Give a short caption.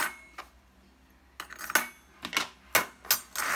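Stainless steel round cake mold rings clinking against each other as they are nested into one stack.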